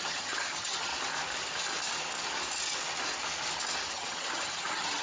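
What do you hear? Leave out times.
Meccano Archimedean ball roller running: a steady, dense clatter of balls clicking and rolling along its metal spiral tracks, with a faint low hum from its electric drive motor underneath.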